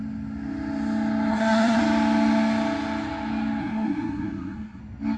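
Steam locomotive whistle blowing one long blast, a steady chord of several tones with a rush of steam hiss that swells in the middle, then a short toot near the end.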